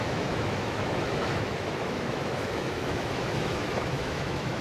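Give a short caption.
Ocean surf breaking and washing around shoreline rocks: a steady rush of waves.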